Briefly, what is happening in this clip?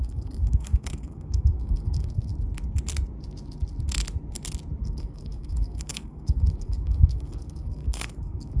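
Siberian chipmunk crunching a dried kabocha pumpkin chip.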